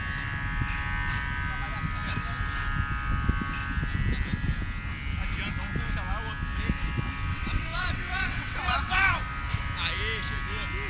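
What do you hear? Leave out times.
Outdoor football-pitch ambience: wind rumbling on the microphone, with players' distant shouts and calls.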